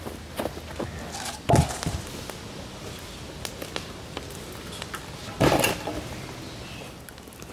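Two heavy wooden thuds about four seconds apart as armloads of cut logs are dropped on the ground, the second with a brief clatter of logs settling. Lighter cracks and footsteps come in between.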